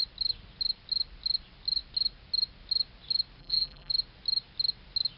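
Evenly spaced high chirps, about three a second, typical of a chirping insect such as a cricket, over a low rumble. The sound cuts off abruptly near the end.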